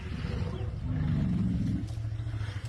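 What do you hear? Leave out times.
Elephant cow standing over her newborn calf, making low rumbling roars.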